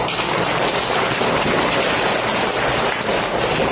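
Audience applauding, a dense, even patter of many hands clapping that starts at once and dies away as the talk resumes.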